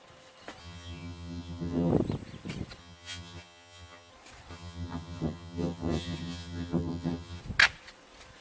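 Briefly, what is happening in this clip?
Footsteps of a person walking while holding the camera.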